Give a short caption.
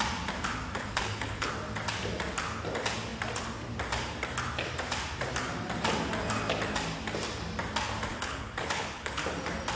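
Table tennis rally.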